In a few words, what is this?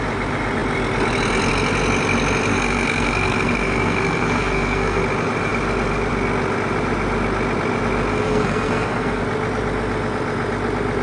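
excavator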